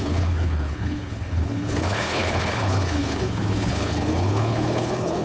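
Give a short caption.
A 1976 Ford F-150 pickup's engine revving hard, its pitch rising and falling again and again as the truck churns through a mud pit.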